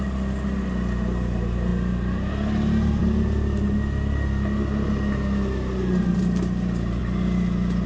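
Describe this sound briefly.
ATV engine running at low revs under way, its pitch rising and falling gently with the throttle.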